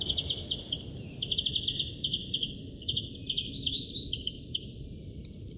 Soundscapes > Nature
BIRDMisc Birdhouse GILLE HOFEFELD ZoomH3VR 2026-01-16 Binaural Denoised
Ambisonics Field Recording converted to Binaural. Information about Microphone and Recording Location in the title.